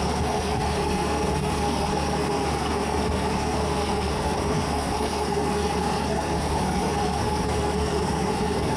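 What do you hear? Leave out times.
Japanese railway level-crossing warning bell sounding steadily, a repeated ringing at an unchanging pitch: the crossing is closed and a Seibu Ikebukuro Line train is approaching.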